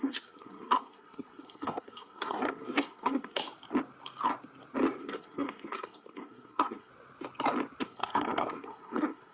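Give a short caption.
A person chewing a soft, crumbly food close to the microphone: steady, irregular wet mouth sounds with many small clicks and lip smacks.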